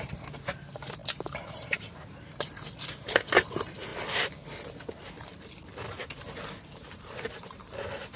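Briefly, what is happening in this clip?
Someone chewing and eating pizza, with scattered short mouth noises and the cardboard pizza box being handled, over a low steady hum.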